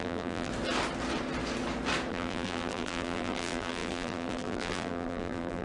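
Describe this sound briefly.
Clear plastic packaging bag rustling and crinkling in the hands as it is opened and handled, in a run of irregular crackles.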